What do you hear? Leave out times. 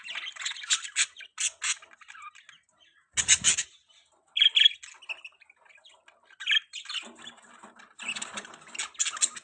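Baby budgies chirping in irregular bouts inside a nest box.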